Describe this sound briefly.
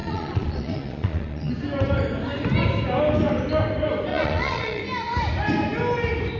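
Basketball dribbling on a hardwood gym floor, with players and spectators calling out in a large, echoing gym.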